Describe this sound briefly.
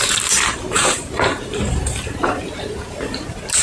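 Biting and chewing a piece of homemade crunchy roast chicken close to the microphone: short, irregular crunches and clicks of eating.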